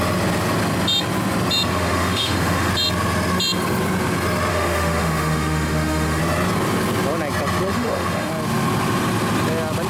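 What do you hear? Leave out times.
Kubota combine harvester's diesel engine running steadily as it works through soft mud.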